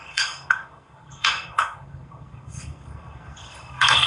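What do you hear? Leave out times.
Sharp plastic clicks, roughly in pairs, of the cancel button on a handheld wireless call-bell remote being pressed.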